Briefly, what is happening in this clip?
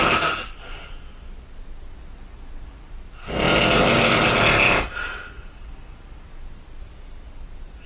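A person snoring loudly.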